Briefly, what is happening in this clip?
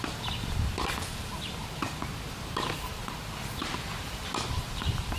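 A tennis rally.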